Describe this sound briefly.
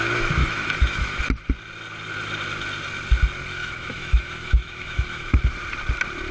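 Youth 90cc ATV engine revving hard and easing off over and over as it is ridden along a rough dirt trail, its pitch rising and falling, with many sharp knocks from the bumps.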